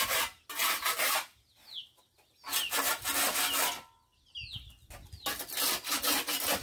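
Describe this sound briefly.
Hand scrubbing brush scrubbing stuck-on chicken droppings in rapid back-and-forth strokes.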